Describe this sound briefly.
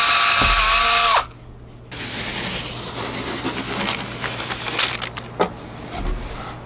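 DeWalt XRP cordless drill drilling into thin hardboard panels.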